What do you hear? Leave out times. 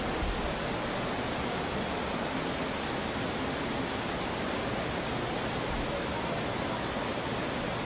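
Heavy rain in a downpour: a steady, dense hiss of rain pouring down.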